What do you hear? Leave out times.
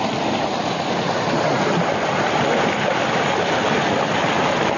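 Fast, clear stream water rushing and churning over a small step in a concrete-lined channel, a steady rushing noise.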